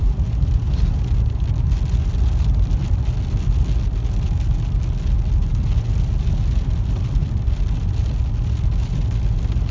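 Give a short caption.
Car cabin noise while driving a wet highway in blowing rain: a steady low road and engine rumble with the hiss and patter of rain hitting the windshield and body.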